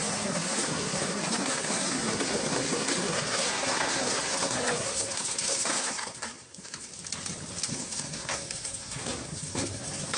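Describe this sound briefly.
Heavy diesel log trucks running under load, with the rumble and clatter of their wheels working over a rough gravel road.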